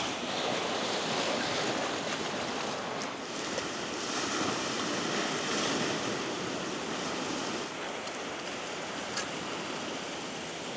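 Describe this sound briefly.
Caspian Sea waves washing onto the shore in swelling surges, with wind on the microphone.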